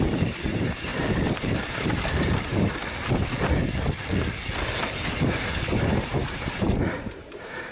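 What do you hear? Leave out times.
Mountain bike ridden fast down a dirt forest trail, filmed on a body-mounted action camera: wind rushing over the microphone with tyres on dirt and the bike knocking and rattling over bumps.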